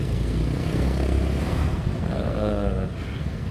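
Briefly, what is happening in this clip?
Motorcycle engine running steadily while riding, a continuous low drone.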